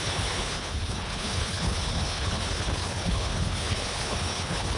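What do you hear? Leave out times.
Heavy rain falling on a road.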